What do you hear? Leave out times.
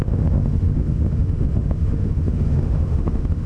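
Atlas V rocket engines heard from the ground during ascent.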